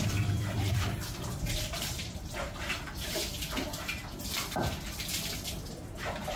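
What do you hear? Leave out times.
Front-loading washing machine in its wash cycle: soapy water sloshing in the turning drum.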